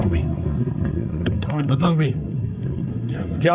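Car heard from inside the cabin, its engine and tyres making a steady low rumble on a rough dirt road, with a few light clicks about one and a half seconds in.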